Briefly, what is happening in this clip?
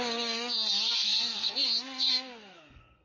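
Compact cordless power driver spinning at the arbor nut of a grinder polisher.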